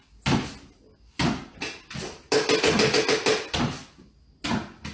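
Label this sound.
dog paws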